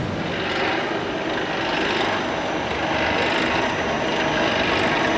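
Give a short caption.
Continuous mesh-belt cocoa bean roaster running, with a steady mechanical noise of its machinery and conveyor.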